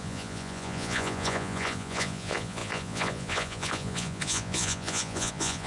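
Hand beating cake batter in a stainless steel bowl: repeated wet slaps and clicks, about three a second, starting about a second in.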